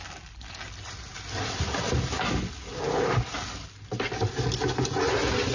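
Cardboard box of a kitchen utensil set being opened and rummaged by hand: irregular rustling and scraping with a couple of sharp taps about two seconds in.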